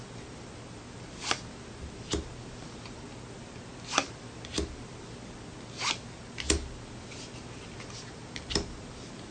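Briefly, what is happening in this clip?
Board-game cards being handled and laid down one on top of another: about ten faint, irregular short rustles and taps, a few with a soft thud.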